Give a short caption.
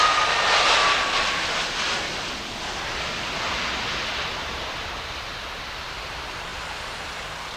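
Airbus A320 with CFM56 jet engines landing: engine whine and roar grow as it passes close on final approach.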